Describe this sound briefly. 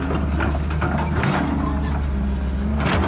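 LiuGong crawler excavator working: its diesel engine runs steadily while the bucket scrapes and drags through dry, stony soil, with many clanks and crunches. A thin high whine comes and goes a few times.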